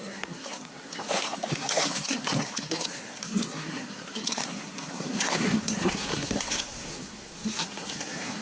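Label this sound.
fish splashing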